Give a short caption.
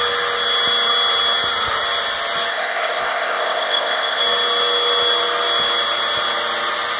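Upright vacuum cleaner running steadily: a constant motor hum with a thin high whine over it.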